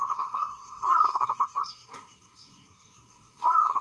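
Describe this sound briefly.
Zebra dove (perkutut) cooing.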